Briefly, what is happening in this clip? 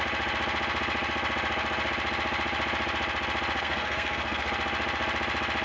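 Small boat engine running steadily at one constant speed, with no change in pitch or level.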